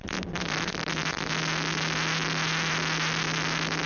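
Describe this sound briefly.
Fiat Cinquecento 1.1 four-cylinder rally engine with a tuned ECU, driven hard and heard from inside the cabin: held at high revs for long stretches, with a few quick rises and drops in pitch at gear changes and lifts. Loud road and wind noise runs underneath.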